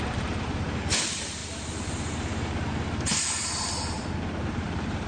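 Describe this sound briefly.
MCW double-decker bus's diesel engine running as the bus moves slowly.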